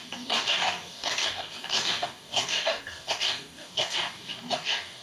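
Kitchen knife chopping leafy chakvat greens on a wooden cutting board: irregular sharp knocks of the blade striking the wood, about two to three a second.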